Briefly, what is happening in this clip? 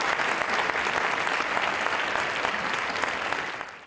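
Large audience applauding steadily.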